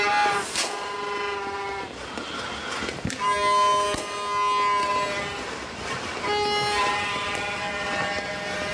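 A horn sounding three long, steady blasts of about two seconds each, several notes held together as a chord. A sharp firework bang cracks about two and a half seconds in.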